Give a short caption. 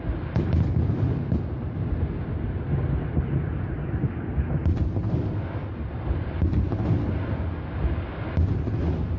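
Fireworks display, with aerial shells bursting one after another.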